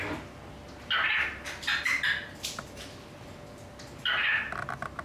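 Cockatiel chattering: three bursts of chirps and squeaky chatter, the later ones broken up by quick clicks.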